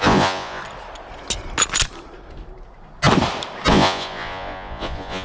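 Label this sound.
pistol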